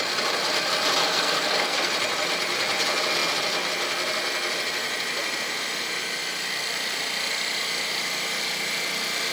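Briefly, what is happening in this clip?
Twin-spindle CNC wood lathe turning two wooden blanks at once: a steady, loud noise of the cutters shaving the spinning wood along with the machine's running drive, shifting slightly in pitch and loudness as the cut moves along the pieces.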